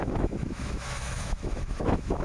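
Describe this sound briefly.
Wind buffeting the microphone over a low, uneven rumble of running farm machinery.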